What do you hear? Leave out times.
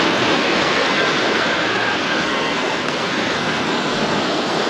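Ocean surf breaking and washing up the beach in a steady, continuous rush.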